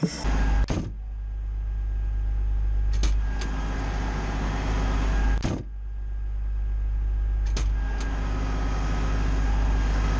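A fire truck's diesel engine running with a steady deep rumble, broken off twice for a moment, with a few sharp clicks along the way.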